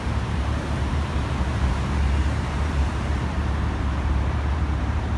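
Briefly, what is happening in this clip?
Steady city street ambience: a constant low rumble of traffic.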